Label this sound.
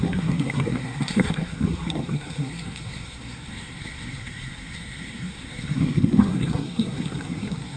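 scuba bubbles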